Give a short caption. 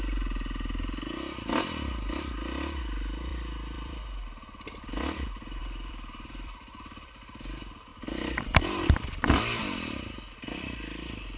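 Dirt bike engine running close to the microphone.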